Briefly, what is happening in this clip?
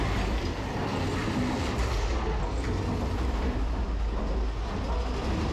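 Mine-train roller coaster cars rolling fast along steel track through a tunnel: a steady heavy rumble with wheel clatter.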